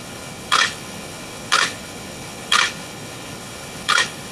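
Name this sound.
ticking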